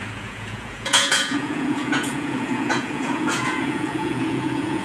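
Metal kitchenware clinking against a large aluminium cooking pot: a sharp cluster of clinks about a second in, then a few single clinks about a second apart, over a steady rushing noise that starts with the first clinks.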